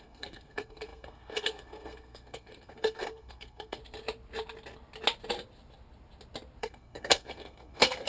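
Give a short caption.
A blade scoring around the top of an aluminum soda can, rubbing and clicking irregularly against the thin metal as the can is turned, to cut the top out.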